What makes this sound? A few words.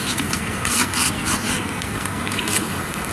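paper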